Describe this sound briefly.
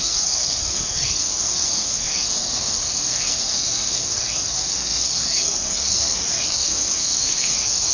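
Steady, high-pitched drone of insects.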